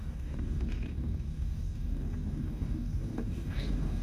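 Austin 7's small four-cylinder side-valve engine pulling the car along on the road, heard inside the cabin as a steady low drone.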